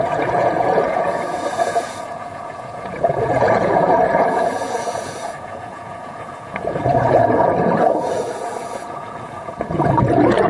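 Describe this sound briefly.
Scuba diver breathing through a regulator.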